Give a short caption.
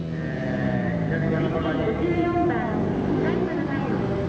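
Honda Grom's 125 cc single-cylinder engine revving up and down in repeated short bursts as it is ridden hard through tight turns, with other motorcycle engines running alongside.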